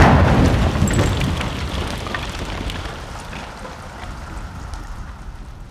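Staged pyrotechnic explosion in a wooden barn set: a sudden, very loud blast that dies away over about two seconds, followed by scattered crackles as flames burn and debris comes down.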